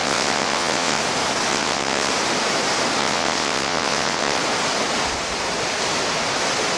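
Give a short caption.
Steady rushing roar of whitewater rapids, an even noise with no change throughout.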